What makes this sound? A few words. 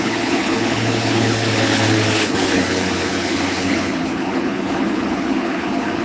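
machine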